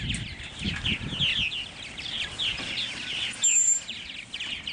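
Purple martins calling together at their colony: a dense, continuous chatter of quick chirps and gurgling notes, many birds at once.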